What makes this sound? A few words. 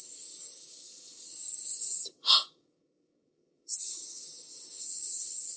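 human voice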